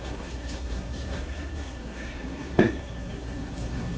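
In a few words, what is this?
room tone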